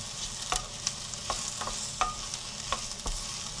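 Julienned potatoes with onion and carrot sizzling in oil in a nonstick frying pan, stirred with a spatula that knocks and scrapes against the pan about twice a second.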